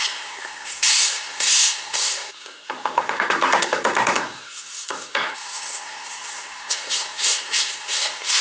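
A paper template is pressed and rubbed down by hand and with a cloth onto an old steel saw blade: irregular soft rubbing and rustling strokes. In the middle comes a rapid run of small clicks, about a dozen a second, for a second and a half.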